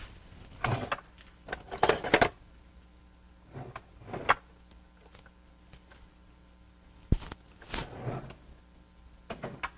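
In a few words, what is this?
potter's wheel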